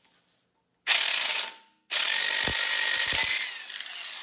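Electric impact wrench hammering at the bolt on a two-stroke jet ski engine's flywheel. There is a short burst about a second in, then a longer burst with a steady whine and a few heavy knocks that eases off near the end as the fastening gives way.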